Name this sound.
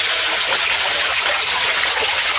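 running water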